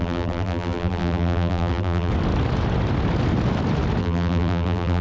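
Steady, heavy wind buffeting on the microphone mixed with the engine of a 2008 Honda S2000 CR accelerating hard from about 47 to 67 mph.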